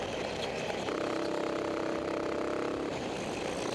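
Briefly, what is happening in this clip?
Racing kart's engine at speed, its pitch climbing slowly along the straights and falling away a few times as it slows for corners, with short bursts of hissing noise at those moments.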